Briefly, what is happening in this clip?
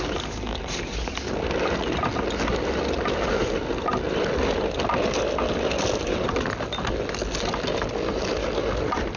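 Scale RC crawler truck's electric motor and gearbox whirring as it creeps over dry, cracked earth, with tyres crunching clods and scattered small clicks. The whirr swells and fades as the throttle is worked.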